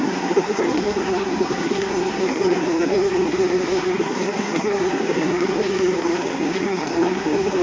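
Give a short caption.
Cabin noise inside a Boeing 747-400 taxiing: a steady drone of its four jet engines at taxi power and the cabin air, with a held humming tone.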